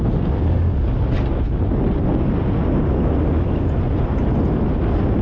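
Wind buffeting the microphone in a steady rumble, over the tiller outboard motor of a G3 Sportsman 1810 aluminum boat running at low speed.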